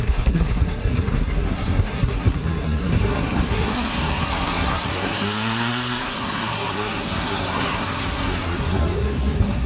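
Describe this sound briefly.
Propeller-driven light kit plane running on the ground and taxiing, its Viking engine (a converted Honda car engine) and propeller giving a steady drone.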